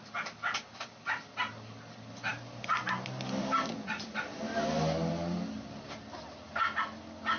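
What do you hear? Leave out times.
Spoon-feeding a baby: a spoon clicking against the bowl and the baby's mouth smacking on the food, in short, irregular clicks.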